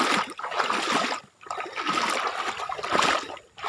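Water sloshing and splashing around a person's legs as he wades knee-deep through muddy swamp water, in surges with each stride and brief pauses between them.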